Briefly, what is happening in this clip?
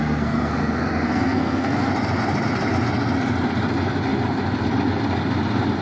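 Yanmar YH880 combine harvester's diesel engine and threshing machinery running steadily under load while harvesting rice: an even engine hum with a few steady held tones.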